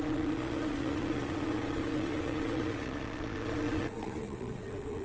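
Engine of a truck-mounted aerial platform running steadily, an even hum with a hiss over it, which cuts off abruptly about four seconds in.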